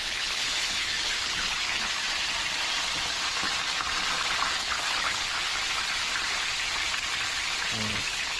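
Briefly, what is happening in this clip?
Seasoned fish frying in hot oil: a steady, loud sizzle.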